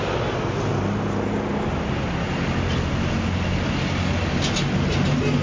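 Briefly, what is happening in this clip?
Street traffic: cars passing and engines running steadily in the street.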